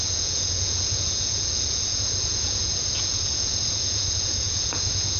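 Night insect chorus of crickets: a steady, unbroken high trilling, over a low steady hum, with one faint click about four and a half seconds in.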